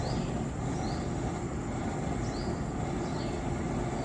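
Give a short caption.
Steady rushing roar of the gas burner under a large pot of simmering chicken kurma.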